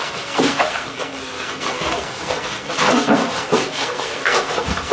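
Hands rubbing and lathering soap into a wet miniature schnauzer's coat in a bathtub, in short irregular bursts of wet rubbing and light sloshing.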